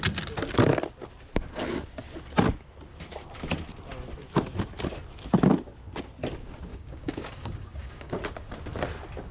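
Hands rummaging through boxes of trading cards: hard plastic card cases and top loaders clicking and clacking against each other, with cardboard boxes being shifted, in a string of irregular clicks and knocks.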